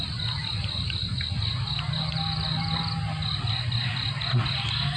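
Insects chirping in a steady, evenly pulsing high trill over a faint low rumble, with a few light clicks and one sharp knock about four and a half seconds in.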